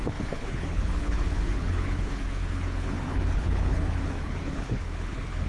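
Storm wind at sea buffeting the microphone: a heavy, steady rumble with the rush of wind and breaking waves, and a couple of brief knocks near the end.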